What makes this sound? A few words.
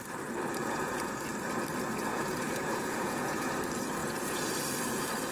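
camp stove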